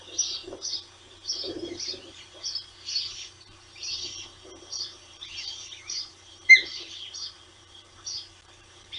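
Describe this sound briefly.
Ospreys at the nest calling.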